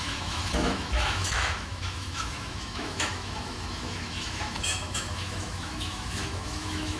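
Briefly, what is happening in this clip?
Chef's knife cutting roasted chicken on a plastic cutting board: irregular sharp knocks of the blade striking the board, with short gaps between them.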